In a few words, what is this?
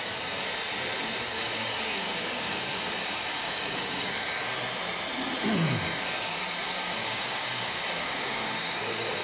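hair dryer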